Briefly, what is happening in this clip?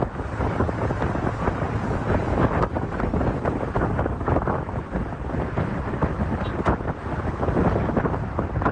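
Wind buffeting a phone's microphone over the rumble of a passing road and traffic, a rough, unbroken noise.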